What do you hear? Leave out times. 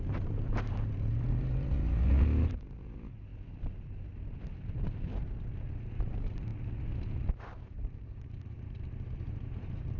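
A 2000 Honda Shadow Aero 1100's V-twin engine running while riding, mixed with wind rumble on a helmet-mounted microphone.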